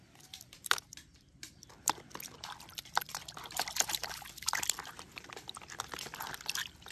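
A plastic action figure dunked and swished by hand in a plastic bowl of water: irregular sloshing and splashing with many short sharp splashes.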